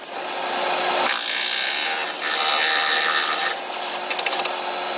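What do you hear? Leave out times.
Hand-held air tool on a compressed-air hose working packed dirt off the steel underside of a CAT 637 scraper bowl: a rough scraping noise with a faint steady whine.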